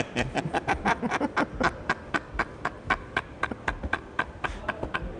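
A man laughing in quick, breathy bursts, several a second, without words.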